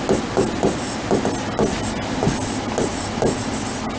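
A pen writing on a board in short, quick strokes, about three a second and unevenly spaced.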